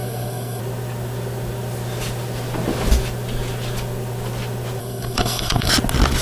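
A steady low hum, with a single knock about two and a half seconds in and a quick run of sharp clicks and knocks near the end.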